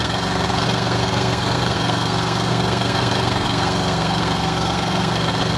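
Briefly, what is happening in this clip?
Flexwing microlight trike's engine idling steadily while the aircraft stands still, with the propeller turning.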